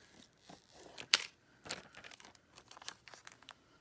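Clear plastic transfer tape being handled and peeled, crinkling and crackling in short, faint rustles, with one sharp crackle about a second in.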